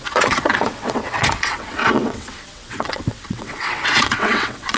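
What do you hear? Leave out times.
Plastic dashboard trim and loose wiring being handled while the centre-console storage box is worked out.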